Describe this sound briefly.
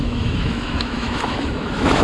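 Wind buffeting the microphone over the low rumble of a mountain bike rolling along a dirt trail.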